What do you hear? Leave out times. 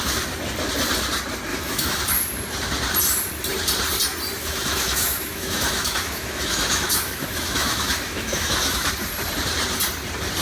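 Loaded coal hopper cars of a freight train rolling past at close range, their steel wheels clacking in a steady, even rhythm, with a few brief thin high wheel squeals.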